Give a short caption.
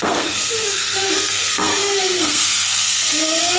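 Shredded vegetables sizzling in hot oil in a metal kadai, stirred and tossed with a metal spatula, with a few short scrapes and knocks of the spatula against the pan. A voice-like sound is heard faintly in the background now and then.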